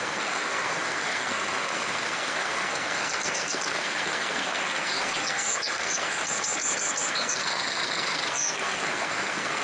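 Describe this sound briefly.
River water running over rocks, a steady faint rush.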